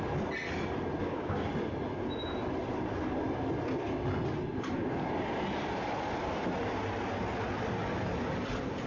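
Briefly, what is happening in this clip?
Steady running noise of an ER2K electric multiple unit heard from inside the passenger carriage: the rumble of wheels on rail, with occasional knocks.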